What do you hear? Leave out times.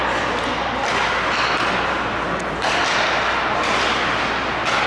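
Ice hockey play.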